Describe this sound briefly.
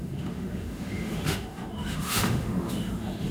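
Light knocks and taps from handling, as grated young coconut is dropped by hand into a plastic blender jar.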